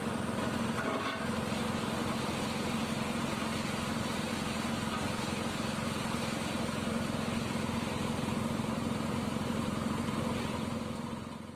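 Engine-driven grass chopper (forage cutter) running steadily while chopping grass, its small engine giving a constant hum under the noise of the blades. The sound fades away about a second before the end.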